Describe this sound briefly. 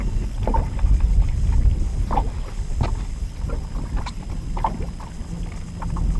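Wind rumble on the microphone and water moving around a fishing boat, with scattered light knocks and clicks as the anglers move in the boat.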